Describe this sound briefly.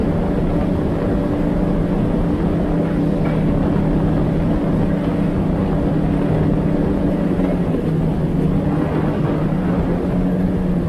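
2019 Yamaha GP1800R WaveRunner's four-stroke engine and jet pump running steadily under way, over the rush of water against the hull.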